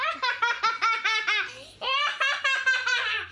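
A young child laughing in two long bouts of quick, high-pitched pulses, one after the other.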